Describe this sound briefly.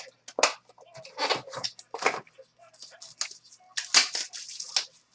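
Trading-card packs and their cardboard box being handled and opened: a string of sharp crinkles, rustles and rips from the pack wrappers and box.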